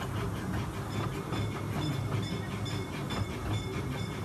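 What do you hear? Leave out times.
Amusement-park train ride rolling along its track: a steady rumble with a rhythmic clatter of wheels.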